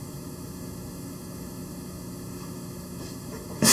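Steady low hiss and hum of the recording's background noise, then about four seconds in a short, sharp breath through the nose.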